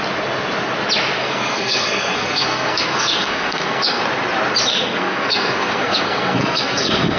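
Small birds chirping: short, high chirps about twice a second over a steady outdoor background noise.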